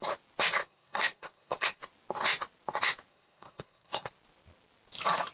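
Kitchen knife chopping potato into cubes on a wooden cutting board: a string of faint, short chops, about two a second, with a brief pause near the end.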